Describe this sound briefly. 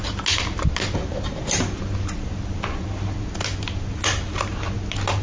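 Anti-static foil bag crinkling as it is handled and opened to take out a stepper motor driver board: a string of sharp crackles.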